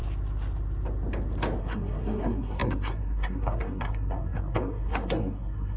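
A semi truck's diesel engine idling steadily, with a run of clicks, knocks and scrapes over it from about half a second in until near the end as someone steps on gravel and handles the metal front corner of a stock trailer.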